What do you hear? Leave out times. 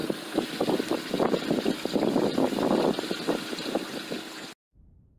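Water gushing from a hose's metal end tube onto a slotted metal drain grate, splashing steadily.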